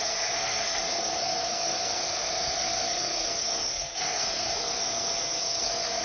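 Power tool at street repair works running loud and steady with a high whine. It dips briefly about four seconds in, then cuts off suddenly near the end.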